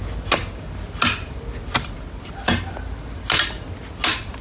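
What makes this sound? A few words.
hoe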